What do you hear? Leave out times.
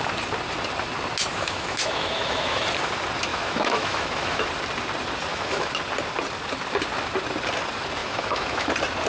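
Steady rain on a polycotton tent roof.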